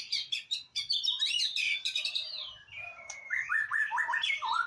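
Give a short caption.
White-rumped shama (murai batu) singing in a cage.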